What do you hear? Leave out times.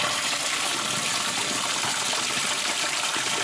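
Spring water pouring from a metal spout onto an iron drain grate, a steady splashing that slowly fades as it grows more distant.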